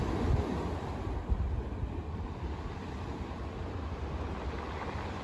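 Atlantic surf washing over a rocky cobble shore: a steady rushing wash, louder at the start and easing off about one and a half seconds in, with a short low thump about half a second in.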